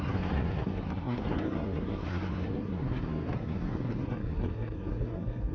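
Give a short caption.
Motorcycle riding at road speed: engine running steadily under heavy wind noise on the microphone, its pitch rising and falling a few times as the throttle changes.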